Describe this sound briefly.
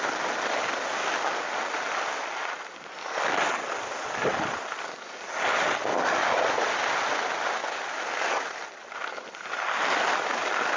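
Skis carving turns on groomed snow.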